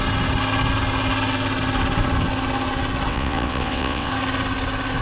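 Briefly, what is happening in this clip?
Heavy off-road trial truck's diesel engine running hard under load as the truck climbs a steep muddy bank, a steady low drone.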